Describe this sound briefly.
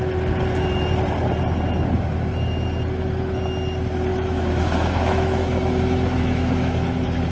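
Kubota SSV65 skid steer with its four-cylinder turbo diesel engine running steadily.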